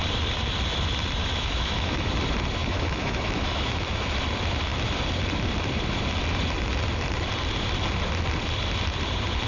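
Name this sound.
wind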